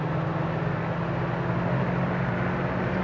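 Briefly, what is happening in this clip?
Car engine running at speed, heard from inside the cabin.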